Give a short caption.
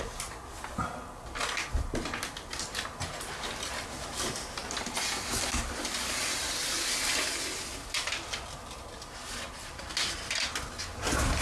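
Foil vapour-barrier tape being peeled off its roll and handled: crinkling and rustling.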